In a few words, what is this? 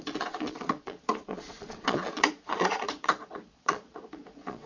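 tool handling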